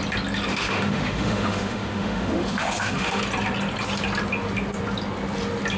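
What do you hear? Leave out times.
Whey dripping and trickling into a bowl as a cotton cloth bundle of split-milk curds is wrung tight by hand, pressing out the water to form paneer. Irregular small splashes and wet cloth squelches over a steady low hum.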